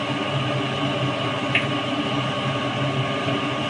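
Steady electric hum of an induction cooktop running under a pan, with a constant faint whine and hiss, and one light click about two seconds in.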